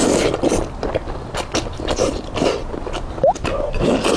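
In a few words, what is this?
sizzling oil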